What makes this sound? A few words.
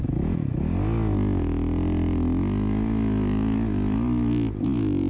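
dirt bike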